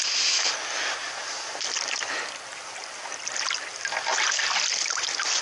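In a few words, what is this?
water splash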